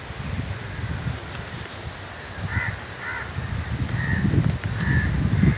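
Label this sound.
crow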